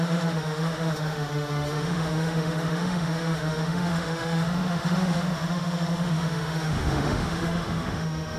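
Drone's motors and propellers humming steadily as heard from its onboard camera, the pitch wavering up and down as the motors work against gusty wind. A brief low rumble of wind buffeting the microphone comes about three-quarters of the way through.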